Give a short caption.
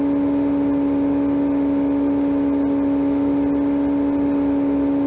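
Steady electrical hum, one low tone with fainter higher tones above it, with three faint clicks.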